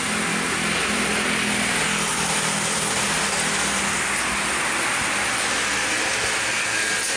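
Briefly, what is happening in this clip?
A car driving past.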